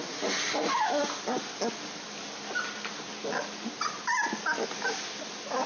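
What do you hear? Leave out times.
Young golden retriever puppies whimpering in a string of short, soft calls.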